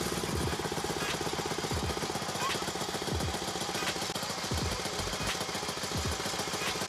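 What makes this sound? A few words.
small engine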